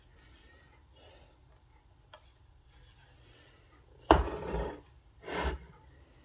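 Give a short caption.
A metal muffin tin of slime is handled and tilted on a table, giving short rubbing and scraping noises.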